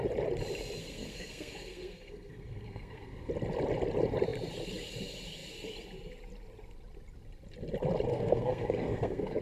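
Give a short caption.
Scuba diver breathing through a regulator underwater.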